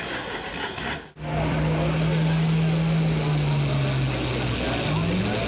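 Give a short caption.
Two diesel pulling tractors, one after the other, each running hard at high revs under the load of a weight-transfer sled, with a steady engine note.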